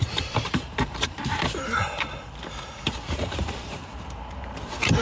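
Plastic interior trim of a Toyota 4Runner being handled and worked loose by hand, with scattered clicks and knocks: a sharp click a little under one and a half seconds in and a louder clatter about four and a half seconds in.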